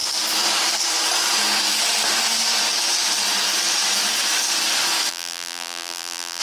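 Power drill running steadily with a 60-grit sanding pad grinding inlaid crushed stone level with the surface of a camphor laurel bowl: a steady motor whine under a gritty hiss.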